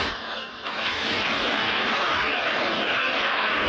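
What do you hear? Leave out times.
Antonov An-225 Mriya's six D-18T turbofan engines at takeoff power as the aircraft climbs out: a loud, steady jet rush.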